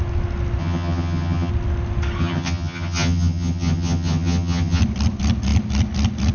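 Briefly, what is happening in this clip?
Drag racing car engines running.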